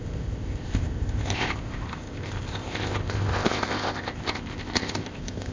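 Irregular rustling and crackling of leaf litter, mulch and plants being brushed and handled at close range, with a sharp click about half a second in and a denser run of crackles in the second half.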